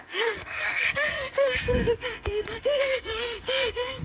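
A person's voice making rapid, short, gasping vocal sounds, about three a second, denser in the second half.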